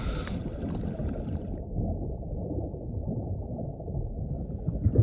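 Muffled underwater ambience: a steady low rumble and gurgle of water with no high sounds in it.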